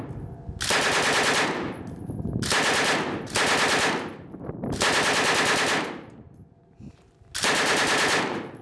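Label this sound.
machine gun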